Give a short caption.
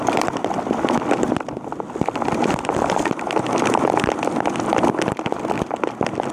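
Heavy rain beating directly on an action camera's housing, heard as a dense patter of drops striking right at the microphone. It swells and eases in waves throughout, with a few brief lulls.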